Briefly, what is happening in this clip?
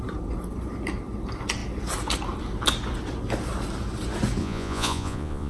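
A person biting into and chewing a soft white-bread tuna sandwich: faint, scattered mouth clicks of chewing.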